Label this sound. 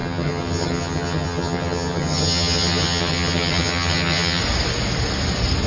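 frying oil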